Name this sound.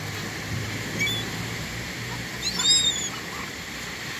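gull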